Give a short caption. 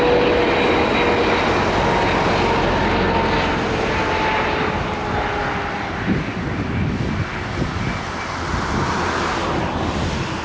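Boeing 777F freighter's twin GE90 turbofans going past.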